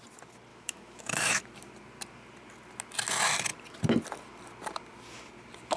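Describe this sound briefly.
Hands unwrapping and opening a plastic-wrapped trading card box: the wrapper crinkles and tears in several short bursts, with clicks and a sharp knock of cardboard.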